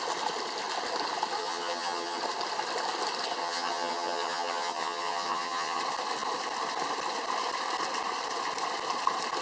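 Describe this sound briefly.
Water jets pouring into a churning pool, a steady rushing and splashing.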